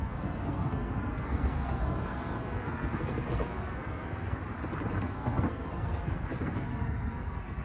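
Cars passing by on the road, tyre and engine noise, with wind buffeting the microphone throughout.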